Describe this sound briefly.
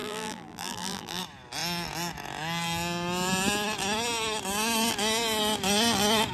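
The HPI Baja 5T RC truck's OBR full-mod 30.5cc Zenoah two-stroke engine, fitted with a DDM Dominator pipe, running very loud and revving up and down over and over as the truck is driven hard on sand.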